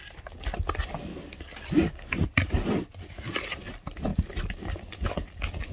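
A blue mixing utensil stirring eggs and sugar in a metal mixing bowl: irregular scraping, knocking against the bowl and wet squishing of the mix.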